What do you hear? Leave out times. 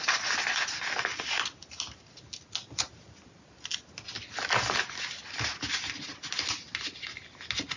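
Paper sticker sheet being handled.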